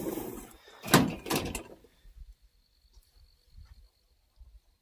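A plastic bumper cover dragged and scraped over a pickup bed for about a second, then a loud knock about a second in as it strikes the bed.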